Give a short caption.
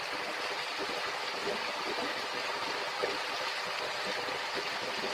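Shallow, rocky creek flowing over a riffle: a steady, even rush of running water.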